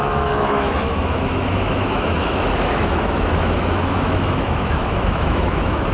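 Steady din of city road traffic, motor scooters and cars running at a busy intersection, with a low engine rumble under it.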